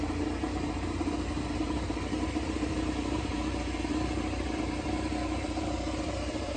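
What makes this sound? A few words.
motorcycle engine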